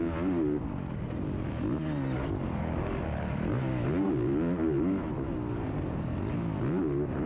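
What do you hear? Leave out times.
Motocross bike engine heard from the onboard camera, revving hard and rising and falling in pitch again and again as the throttle is worked and gears change through the lap.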